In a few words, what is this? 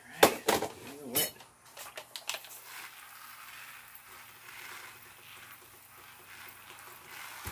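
spray bottle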